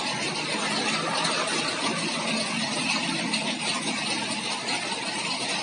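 A vehicle engine idling with a steady hum, over a constant hiss of background noise.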